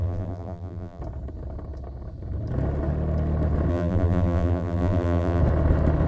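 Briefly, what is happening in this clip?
Motor scooter riding along, its engine running under heavy wind rush and buffeting on the camera microphone.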